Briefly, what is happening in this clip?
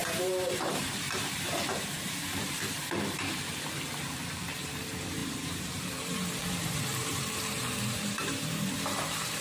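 Ground chili sambal frying in a wok with a steady sizzle, while a spatula stirs it, scraping and knocking against the pan again and again at irregular moments.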